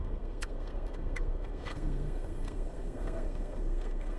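Small boat on open water: a steady low rumble of wind and water around the hull, with scattered sharp clicks and knocks.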